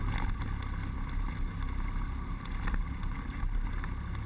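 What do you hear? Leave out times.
Honda Dax 70cc's small single-cylinder four-stroke engine running steadily as the minibike rides along.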